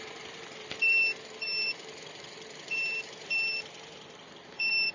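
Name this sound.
jump starter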